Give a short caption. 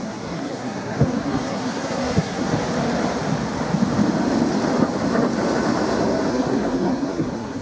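DÜWAG bogie tram running past at close range, its wheels rumbling on the rails with scattered knocks over the points. It grows louder as the tram comes alongside.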